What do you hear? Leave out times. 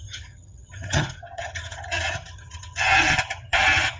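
JCB 3DX backhoe loader digging soil.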